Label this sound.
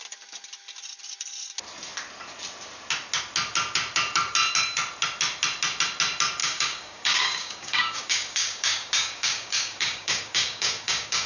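hammer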